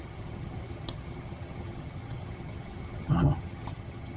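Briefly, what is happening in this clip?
Small metal stepper-motor parts handled in the fingers.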